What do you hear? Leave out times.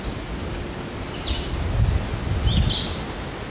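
A bird chirping over quiet outdoor background noise.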